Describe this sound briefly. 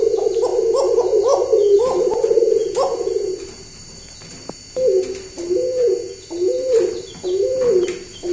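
Domestic pigeon cooing.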